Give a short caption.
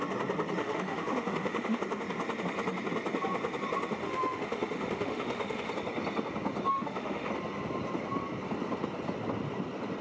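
Narrow-gauge steam locomotive working a train of coaches, its exhaust and running gear growing louder as it approaches and passes close by, with the coaches' wheels clattering over the rails.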